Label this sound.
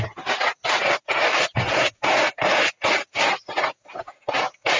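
concrete screeding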